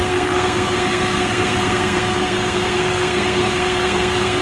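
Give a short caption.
1980 Candy Primato washing machine with its stainless steel FORMULA INOX drum in an intermediate spin at 500 rpm. It makes a steady whine at one pitch over an even rushing noise, with no change in speed.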